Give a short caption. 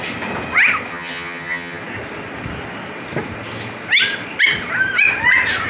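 Fifteen-day-old Siberian husky puppies giving short, high-pitched yelps, each falling in pitch.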